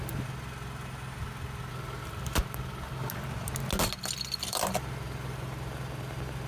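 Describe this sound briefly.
Car engine idling as its tyre rolls slowly over things on asphalt.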